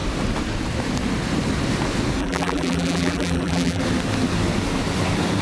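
Wind buffeting the camera microphone: a steady, fairly loud low rumble with a rushing hiss over it.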